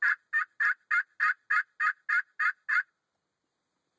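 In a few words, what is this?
turkey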